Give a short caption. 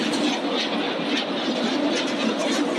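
Tortilla-chip production line running: a steady mechanical hum from the conveyors and machinery, with constant small clicks and rattles of chips moving along the conveyors and chutes.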